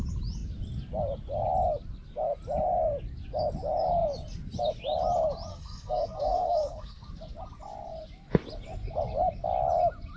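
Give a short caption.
Spotted dove cooing over and over in short repeated phrases.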